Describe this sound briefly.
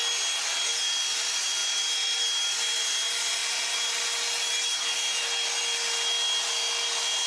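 Revlon One-Step hot-air brush dryer running steadily while it is worked through the hair to smooth out a few frizzy spots. Its fan motor gives an even rush of air with a steady hum and a thin high whine.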